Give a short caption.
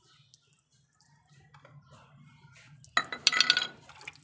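An old turned wooden axe handle being smashed apart on concrete.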